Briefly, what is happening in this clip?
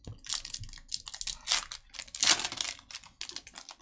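A foil trading-card pack being handled and torn open.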